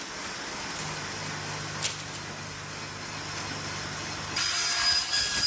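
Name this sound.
band saw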